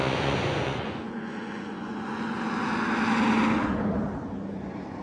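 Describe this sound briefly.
Steady outdoor rumble with a low mechanical hum.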